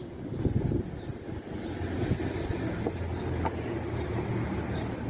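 Steady low rumbling background noise, with a few faint knocks of a power polisher and pad being handled.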